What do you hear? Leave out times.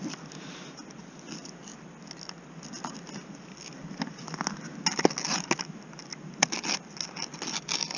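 Fishing line being wound by hand onto the plastic spool of a winter tip-up.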